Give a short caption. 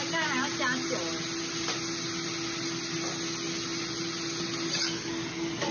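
Chicken and vegetables stir-frying in a wok: steady sizzling, with a spatula scraping and turning the food, over a constant hum.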